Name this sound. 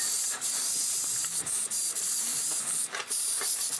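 air blow gun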